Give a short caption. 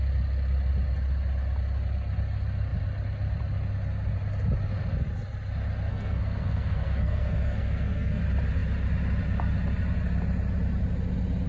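Hyundai HX140LC 14-tonne excavator's diesel engine idling steadily.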